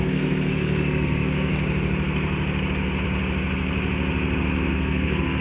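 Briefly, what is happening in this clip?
Cargo ship's diesel engine running with a steady low drone and a hiss of wind and water, heard from on deck.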